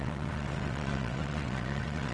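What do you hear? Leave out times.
BVP-01 infantry fighting vehicle's UTD-20 V6 diesel engine running steadily while the vehicle drives, heard from on top of the hull.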